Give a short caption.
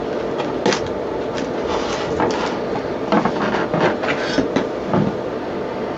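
Light clicks and scraping from hands handling 16 mm film and the plastic double-spiral developing reel as the film is loaded.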